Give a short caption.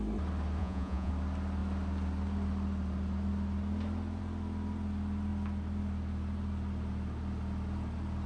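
Porsche 987 Boxster's flat-six cold-started: a short spell of cranking on the starter.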